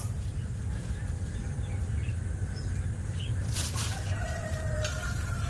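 Rural outdoor ambience: a low steady rumble with a faint bird call about four seconds in, and a couple of light clicks just before it.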